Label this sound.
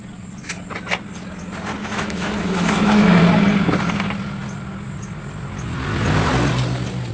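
vehicle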